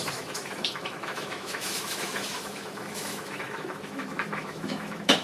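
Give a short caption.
Kitchen work.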